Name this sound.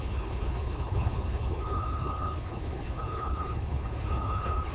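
reversing alarm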